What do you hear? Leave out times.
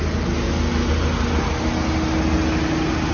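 Electric floor fan running steadily: an even rush of air with a faint low motor hum.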